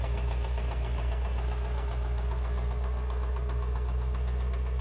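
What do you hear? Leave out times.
Ford 7.3 PowerStroke turbo-diesel V8, fitted with DIY 205/80 hybrid injectors, idling steadily after a cold start at −13 °C on the block heater.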